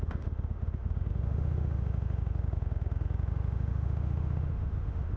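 Harley-Davidson Iron 883's air-cooled V-twin running while riding, with a fast uneven pulse. It gets louder about a second in under more throttle and eases back near the end.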